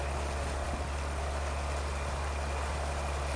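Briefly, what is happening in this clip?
Mercury 15 hp outboard motor running under way on a small inflatable boat.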